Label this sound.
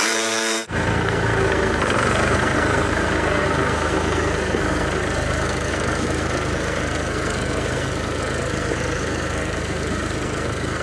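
tractor engine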